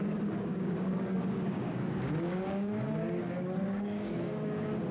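BriSCA F2 stock car engines racing as a pack goes by, several engines running together, with engines rising in pitch as they accelerate from about two seconds in.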